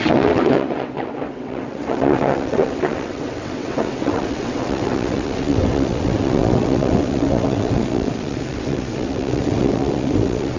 Sound effects > Natural elements and explosions
THUN-Samsung Galaxy Smartphone, CU Lightning, Strike, Booming Thunder Roll Nicholas Judy TDC
A lightning striking, then booming thunder roll. Heavy rain in background.